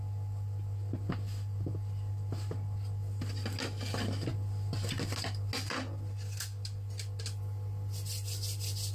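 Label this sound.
room hum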